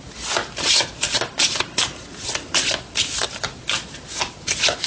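A deck of Sibilla fortune-telling cards being shuffled by hand, a quick run of short papery strokes at about three a second that begins about half a second in.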